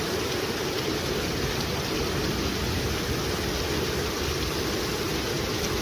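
Floodwater rushing and churning in waves across a street: a loud, steady roar of moving water.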